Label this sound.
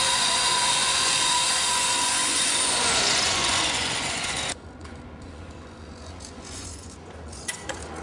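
RC helicopter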